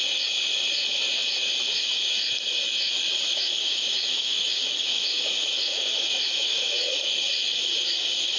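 Chorus of night insects: a steady high-pitched trill with a regular pulsing running through it.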